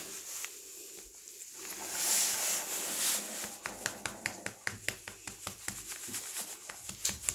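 A hand rubbing and patting a cat's fur: soft swishing, then from about halfway a quick run of small ticks and taps, several a second.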